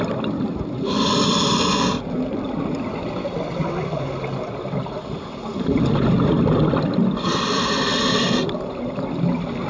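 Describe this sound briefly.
Scuba diver breathing through a regulator underwater.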